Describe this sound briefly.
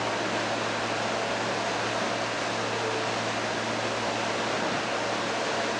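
Steady hiss and low hum of an R160B subway car standing with its doors open, its air-conditioning and ventilation running.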